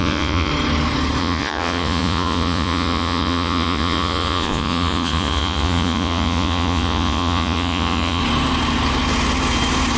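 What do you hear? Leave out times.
A heavy engine running steadily, like construction machinery.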